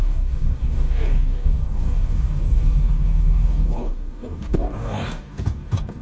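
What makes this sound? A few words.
car engine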